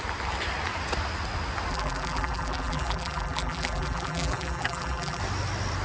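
Steady low wind rumble on a phone microphone outdoors, over an even hiss, with a few faint clicks.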